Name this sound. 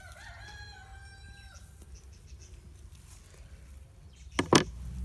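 rooster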